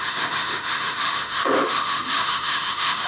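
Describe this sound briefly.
Sandpaper rubbed by hand over an old wooden fireplace mantel to take off old paint, in quick back-and-forth strokes. Short pauses break the strokes, and a few knocks on the wood come through.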